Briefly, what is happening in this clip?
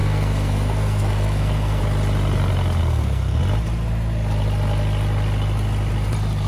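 Komatsu D20A bulldozer's diesel engine running steadily.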